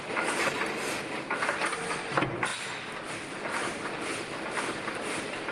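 Old Tangye horizontal single-cylinder stationary petroleum engine running steadily, with a regular mechanical clatter from its moving parts. A louder knock comes about two and a half seconds in.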